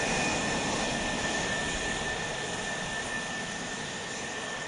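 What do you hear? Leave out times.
F-14 Tomcat taxiing past on its twin jet engines: a loud, steady high whine over a rush of exhaust.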